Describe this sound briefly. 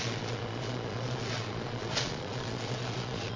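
Steady low hum of café machinery.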